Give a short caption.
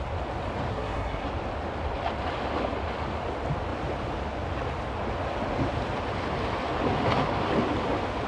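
Choppy inlet water washing and splashing over shoreline rocks, with wind buffeting the microphone as a steady low rumble.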